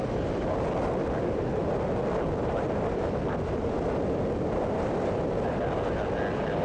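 Boeing 747-400's four jet engines at takeoff power as it departs, a steady, loud, deep rumble with some wind buffeting on the microphone.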